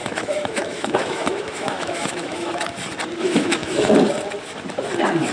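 Trading cards being flipped through by hand: a run of quick flicks and slides of card stock against the stack, with one louder rustle about two-thirds of the way through. Faint voices are heard behind.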